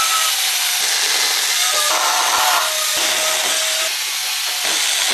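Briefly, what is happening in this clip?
Chainsaw attachment on an electric angle grinder cutting into a block of wood: a steady, high-pitched hissing whine of the chain chewing through the wood.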